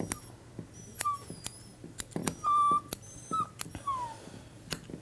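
Yorkshire Terrier puppy whining in a few short, high whimpers, the last one sliding down in pitch, over quick clicking snips of grooming scissors trimming the hair on its back foot.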